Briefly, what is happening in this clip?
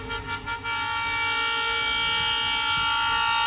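Twin WDP4D diesel locomotives sounding their horns almost continuously as they approach at speed, with three short breaks.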